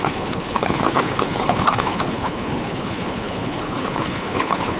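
Small cardboard toy box being handled and turned in the fingers: a cluster of light taps and clicks in the first two seconds and a couple more near the end, over steady hiss.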